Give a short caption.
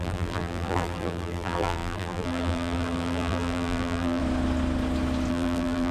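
Seawater splashing and sloshing in a plastic live-fish tank as a long-handled net is swept through it.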